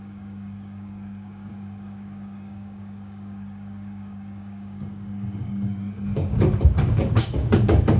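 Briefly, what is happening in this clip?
Beko front-loading washing machine spinning an unbalanced load with its door open: a steady low hum.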